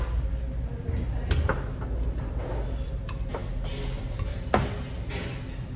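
Metal spoons clinking against bowls and a pot during a meal: a few short, sharp clinks, the loudest about four and a half seconds in, over a steady low room hum.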